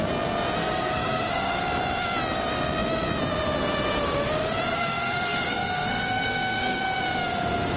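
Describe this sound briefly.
Electric motors and propellers of a small multirotor drone whining as heard from its onboard camera.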